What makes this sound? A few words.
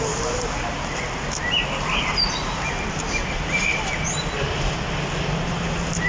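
freight train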